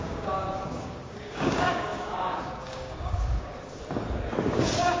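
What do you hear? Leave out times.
Raised voices calling out in short bursts in a large, echoing hall, with a few dull thuds.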